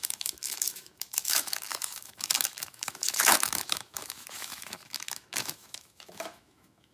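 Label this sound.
card pack wrapper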